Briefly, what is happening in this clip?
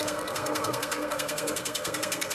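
Wood lathe spinning a large maple bowl while a bowl gouge cuts it, a steady hiss of wood shavings over the lathe's running with a fast, even flutter.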